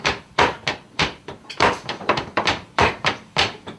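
Hand percussion playing a steady beat: a sharp, strong hit about every 0.6 s, with lighter hits in between.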